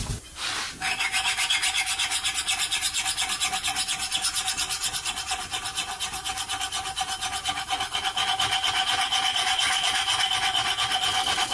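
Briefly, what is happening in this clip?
Steel of an M7 bayonet being abraded by hand in a vise: continuous rapid rubbing and scraping of an abrasive over the metal.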